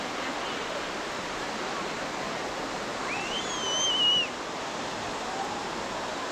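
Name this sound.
ocean surf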